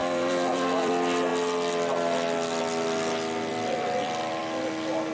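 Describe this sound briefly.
Radio-controlled P-51 Mustang model's O.S. 95 engine and propeller running at steady high throttle in flight, an even buzzing note that wavers only slightly in pitch as the plane moves overhead.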